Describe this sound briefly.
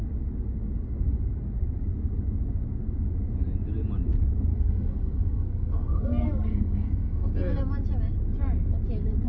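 Steady low rumble of a car's engine and tyres heard from inside the cabin while driving.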